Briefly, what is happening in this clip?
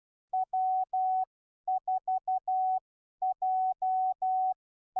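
Morse code sent as a single steady mid-pitched beep tone, keyed on and off in short and long elements grouped with longer pauses between characters.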